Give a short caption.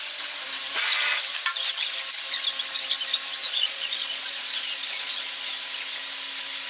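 Water rushing into a canal lock through the upper gate's sluices: a steady hiss with scattered splashy crackles.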